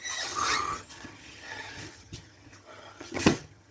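A man breathing and moving about with rustling, then a single sharp knock about three seconds in.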